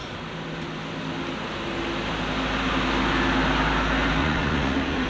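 A road vehicle passing: a rushing noise with a low engine hum that builds to a peak about three to four seconds in and then fades.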